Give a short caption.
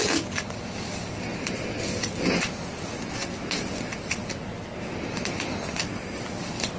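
Athletic tape peeled off its roll in short pulls while being wrapped around a strip of foam backer rod.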